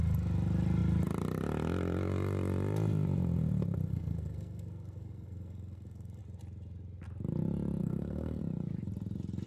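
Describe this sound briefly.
Yamaha TT-R150 dirt bike's single-cylinder four-stroke engine, breathing through an aftermarket sport exhaust, revving hard as the bike climbs over rocks.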